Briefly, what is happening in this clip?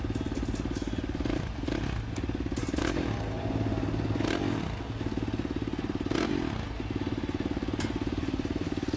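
Motorcycle engine running steadily at speed, a dense buzz of rapid, even firing pulses.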